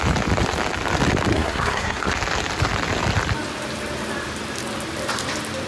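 Rain falling, with many separate drop hits close by. About three and a half seconds in it suddenly turns quieter and softer, with fewer distinct drops.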